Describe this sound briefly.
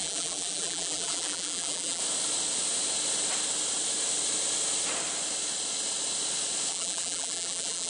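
Milking machine's vacuum pump running: a steady mechanical drone with several held tones under a constant hiss.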